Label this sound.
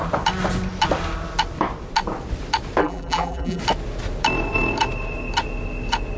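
ticking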